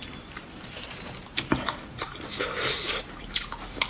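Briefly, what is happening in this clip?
Close-up eating sounds of a large Chinese blood sausage being bitten and chewed through its tough, chewy casing: many wet smacking clicks.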